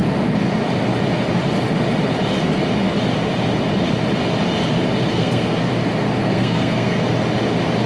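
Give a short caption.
Tohoku Shinkansen train heard from inside the passenger cabin while running at high speed: a steady low rumble of running noise that holds even throughout.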